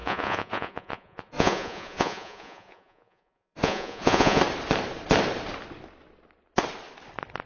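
Fireworks going off: a fast string of sharp bangs and crackles, a near-silent pause of under a second near the middle, then a second cluster of bangs and one last bang near the end.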